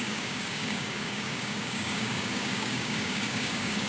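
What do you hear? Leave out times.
Chicken fillet strips sizzling steadily in hot oil over high heat in a nonstick pan, turned with a spatula that knocks against the pan a few times.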